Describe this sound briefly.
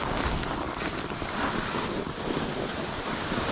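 Skis sliding and scraping over snow in an uneven rush, with wind buffeting the microphone.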